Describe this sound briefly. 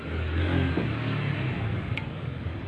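A motor vehicle engine revving up and easing off in two swells.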